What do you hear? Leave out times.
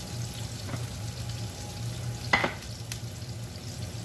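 Diced onions sizzling as they sauté in a frying pan until soft, with a spatula scraping and tapping against the pan as they are stirred. The stirring clicks come thickly through the first two-thirds.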